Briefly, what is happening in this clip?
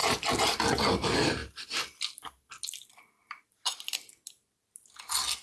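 Crunching through the crisp breaded crust of deep-fried stuffed chicken, in two long spells of rapid crunches.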